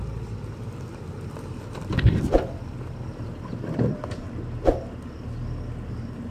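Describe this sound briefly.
Range Rover Sport engine running low and steady as the SUV creeps slowly down a rutted slope.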